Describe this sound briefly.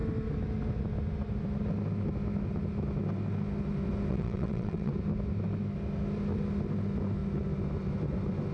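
Sport motorcycle engine running steadily at road speed while riding, its pitch drifting slightly up and down with the throttle.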